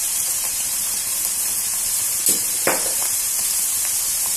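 Onion-tomato masala with freshly added spice powders sizzling steadily in oil in a pan, with two sharp taps about half a second apart midway.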